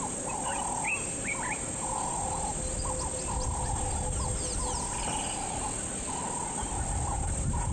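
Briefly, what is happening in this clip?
Ambient bush sound of birds calling.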